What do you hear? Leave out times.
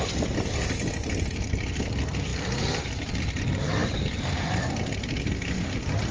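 Formula offroad (torfæra) car's engine revving hard during a run, its pitch sweeping up and falling again and again.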